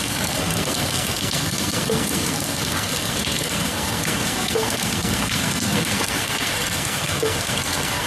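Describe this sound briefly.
Steady rain falling during a thunderstorm.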